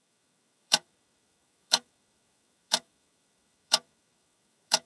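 Clock ticking: six sharp, even ticks, one a second.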